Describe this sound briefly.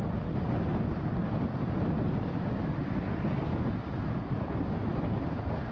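Steady road and wind noise of a car driving at speed, with a few brief swells along the way.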